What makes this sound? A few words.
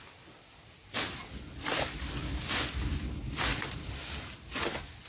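slashing blade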